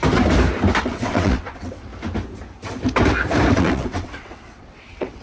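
Plastic storage tote being slid back onto a shelf: two bouts of scraping and knocking, then a couple of light clicks near the end.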